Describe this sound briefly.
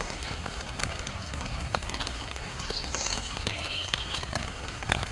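Songbirds chirping in quick series of high notes over a steady patter of rain.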